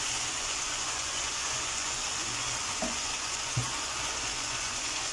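Marinated chicken pieces sizzling steadily as they fry in oil and their own juices in a pan. Two light knocks come about three seconds in, as the pieces are moved about.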